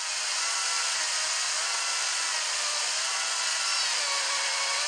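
Einhell GE-LC 36/35 Li brushless cordless chainsaw cutting through a thick log: a steady whine of the electric motor and chain with the hiss of cutting wood. The pitch sags slightly now and then under load.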